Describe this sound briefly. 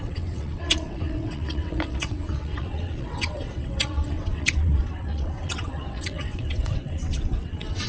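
A person chewing food close to the microphone, with many short, sharp mouth clicks and smacks scattered through, over a steady low rumble.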